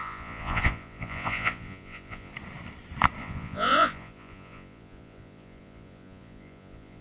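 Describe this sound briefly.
Knocks and rubbing from an action camera being handled and repositioned.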